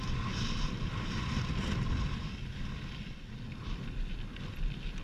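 Wind buffeting a handlebar-mounted camera's microphone over the rumble of gravel-bike tyres rolling on a dirt track, with a few faint clicks from the bike.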